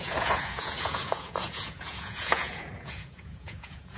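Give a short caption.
A sheet of paper rustling and crinkling as it is handled and folded.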